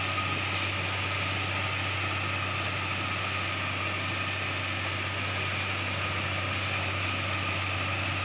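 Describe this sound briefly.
Komatsu motor grader's diesel engine running steadily under load as the grader spreads crushed stone with its blade.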